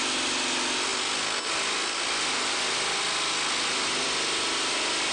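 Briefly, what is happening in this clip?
Ryobi One+ 18V brushless hammer drill boring a 3/4-inch hammer drill bit into solid stone.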